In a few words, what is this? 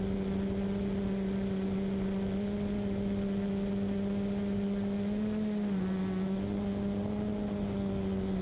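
quadcopter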